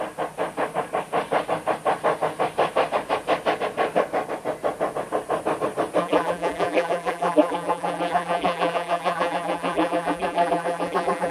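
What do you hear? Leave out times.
Queensland Rail C17-class 4-8-0 steam locomotive working hard with a train, its exhaust chuffing in sharp regular beats that quicken as it gathers speed.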